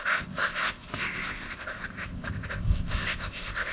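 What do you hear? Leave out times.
Felt-tip marker scribbling on sketchbook paper: faint, fast scratchy strokes, coming in runs with brief pauses.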